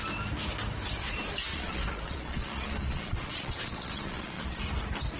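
A deck of oracle cards being shuffled by hand close to the microphone: irregular soft clicks and taps, with one sharper tap about three seconds in. The shuffling is really loud on the recording.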